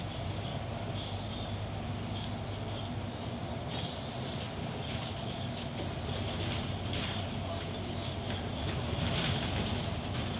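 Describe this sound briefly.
Cabin noise of a Mercedes-Benz Citaro articulated city bus under way: steady diesel engine hum and road noise, with a few light rattles.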